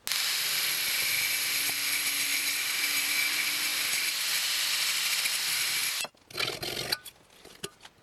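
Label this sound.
file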